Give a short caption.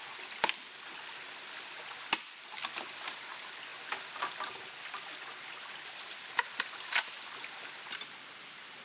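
A stream flowing steadily.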